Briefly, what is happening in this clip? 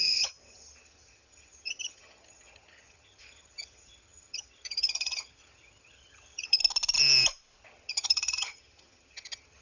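Spider monkeys calling.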